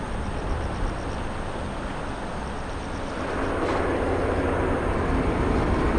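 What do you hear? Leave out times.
Japan Airlines Airbus A350-900's Rolls-Royce Trent XWB engines on final approach with gear down.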